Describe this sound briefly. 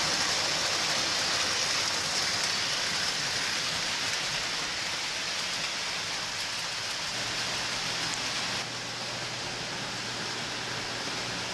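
Lionel O-scale three-rail toy trains running on metal track: a steady rushing rumble of wheels on rail.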